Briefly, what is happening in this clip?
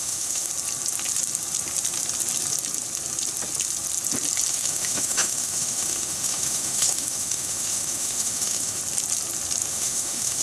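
Breaded squid rings frying in hot oil in a frying pan: a steady, high sizzle of fine crackling, with a few sharper pops.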